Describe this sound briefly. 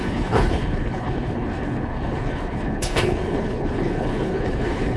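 Cabin of a stopped Keikyu 600 series electric train, with the car's equipment giving a steady low rumble.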